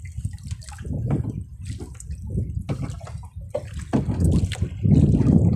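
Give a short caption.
Seawater sloshing and gurgling against the side of a small boat, rising and falling unevenly.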